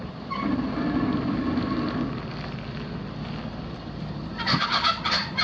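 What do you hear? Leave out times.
Honking.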